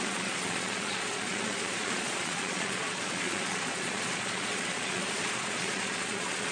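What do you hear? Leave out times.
Aquarium filtration running: a steady rushing hiss of moving water and air bubbles over a faint low hum from the pump.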